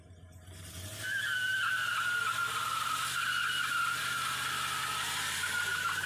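Pickup truck doing a burnout: the rear tyre squeals in a steady high tone over the running engine. The squeal gets loud about half a second in and cuts off near the end.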